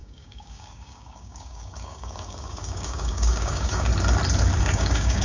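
Water poured from a metal kettle into a ceramic mug, a steady splashing stream that grows louder through the pour.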